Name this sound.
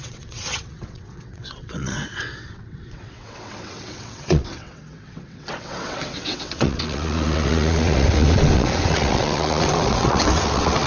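air conditioner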